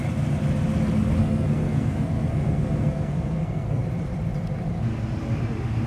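Engine of a second-generation Chevrolet Camaro driving slowly past and away, a steady low-pitched exhaust note that grows louder about a second in.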